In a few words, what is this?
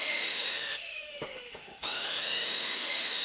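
miter saw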